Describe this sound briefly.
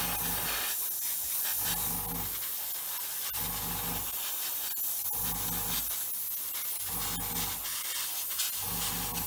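Premier G35 gravity-feed airbrush spraying gloss black acrylic at about 16–17 PSI: a steady air-and-paint hiss in long bursts, cut off several times as the trigger is released.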